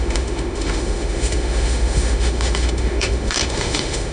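Football trading cards handled and slid against each other by hand: faint rustling, with a sharp card click a little past three seconds in and a short flick soon after.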